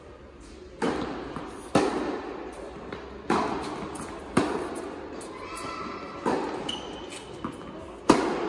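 Tennis ball struck by rackets and bouncing on a hard indoor court during a rally. It is a sharp knock about every one to one and a half seconds, each ringing on in the large hall.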